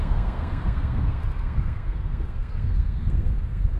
Hermann-Lingg-Straße, 慕尼黑德國 - In the Street
Morning, walking the streets, Traffic Sound, Voice traffic lights